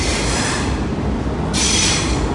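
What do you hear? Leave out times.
Sydney Trains double-deck electric train pulling out of an underground platform. Its motors whine, rising in pitch as it picks up speed.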